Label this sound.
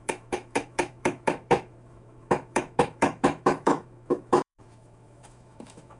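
hammer and saw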